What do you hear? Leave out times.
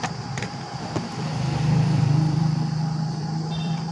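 Plastic cassette cases in cellophane wrap clicking and knocking a few times as they are handled, over a steady background hum.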